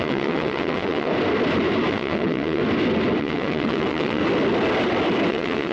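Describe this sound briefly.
Steam express locomotive running at speed, heard from the footplate: a steady, loud rushing rumble that holds unbroken throughout, with a faint thin tone above it.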